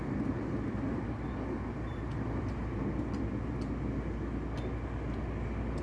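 Cabin noise of a KRL Commuter Line electric train running at speed: a steady rumble with a low hum, and a few faint ticks.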